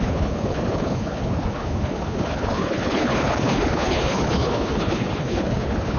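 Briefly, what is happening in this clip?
Sea waves breaking and washing on the shore, with wind rumbling on the microphone.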